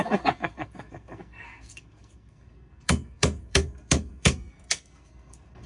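Claw hammer tapping a nail at the hinge of a boat's port light window frame: a voice first, then six quick sharp strikes over about two seconds, and a few more near the end.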